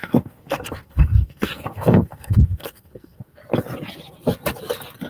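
Large sheets of drawing paper being handled and turned over, with intermittent rustling and sliding and a few soft knocks.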